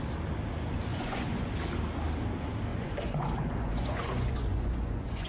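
Canal water splashing and sloshing as a metal money box is dunked and rinsed in it, with a few light knocks.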